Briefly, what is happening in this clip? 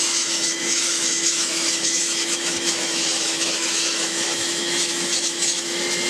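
Carpet extractor running with steady suction as its clear hand wand is drawn over automotive floor carpet, pulling up shampoo water. It is a continuous hum of nearly constant pitch over a hissing rush of air.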